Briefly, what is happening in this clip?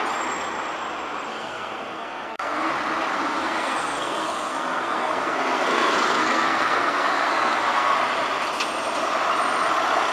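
Busy city road traffic, mainly articulated lorries with cars and vans, pulling away and turning through a junction.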